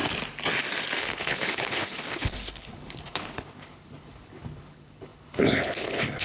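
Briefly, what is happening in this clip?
Sealed plastic bag of 50p coins crinkling as it is handled and torn open, with sharp clicks of the coins shifting inside.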